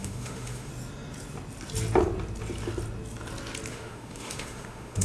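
Chopsticks scraping and tapping against a frying pan as a fried egg is pulled apart in it, with two sharper knocks of the chopsticks on the pan, one about two seconds in and one near the end.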